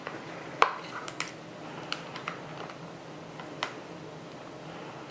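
A plastic tub of dashi-miso paste being opened and handled: scattered sharp plastic clicks and light crackles, a sharper pair near the end.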